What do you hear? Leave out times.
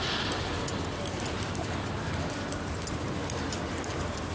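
Knitting needles clicking lightly and irregularly against each other as a row of purl stitches is worked, over a faint low hum.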